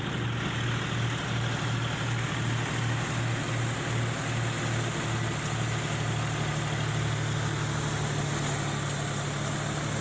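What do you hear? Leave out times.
Engine running steadily.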